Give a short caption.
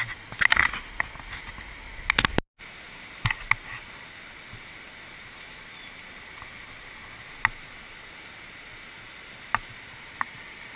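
Climbing rope and gear being handled.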